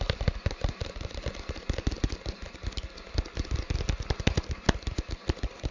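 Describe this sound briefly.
Fingertips tapping rapidly on a cardboard retail box held close to the microphone: a dense, unbroken run of soft taps, each with a low thud.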